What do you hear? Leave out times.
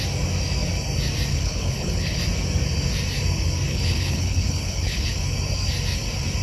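Steady low industrial rumble from a metal-casting plant (foundry), carried across the neighbourhood at night. Crickets chirp in a regular rhythm over it.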